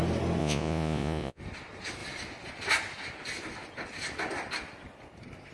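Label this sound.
engine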